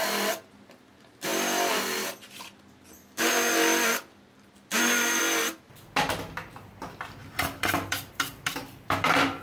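Makita cordless driver running a countersink bit into plywood in four short bursts of under a second each, a steady motor whine with the cut. Then a run of sharp clicks and knocks.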